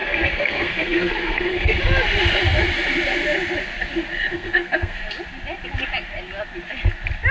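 Indistinct voices of several people talking, over a steady outdoor hiss.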